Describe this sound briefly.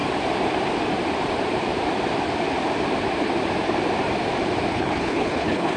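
Ocean surf breaking offshore: a steady, even rushing wash of waves without separate crashes.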